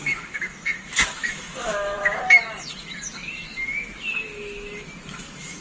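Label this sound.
goat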